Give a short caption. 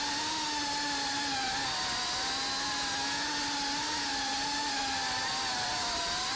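Motors and ducted propellers of a GEPRC Cinelog35 cinewhoop FPV drone whining in flight, heard through its onboard camera.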